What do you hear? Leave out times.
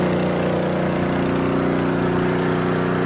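Small petrol engine driving the high-pressure pump of a portable water-mist fire-fighting unit, running steadily under load, with the hiss of the water jet spraying from the gun nozzle.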